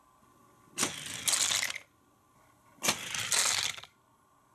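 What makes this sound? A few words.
toy launcher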